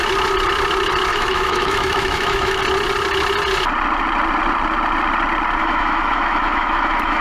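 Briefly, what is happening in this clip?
Front axle and drivetrain of a VW T4 van heard from underneath while driving: a steady running drone with a constant metallic grinding tone through it. The owner has not found the cause: the right drive shaft has been renewed and the wheel bearings are ruled out.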